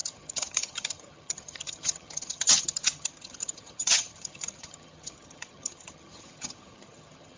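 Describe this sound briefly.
Small screwdriver clicking, tapping and scraping against the edge and circuit board of a laptop LCD panel while prying loose a glued-down part.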